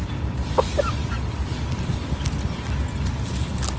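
Chickens pecking at food on gravel, with scattered sharp ticks of beaks on stones and two short, soft clucks about a second in, over a steady low rumble.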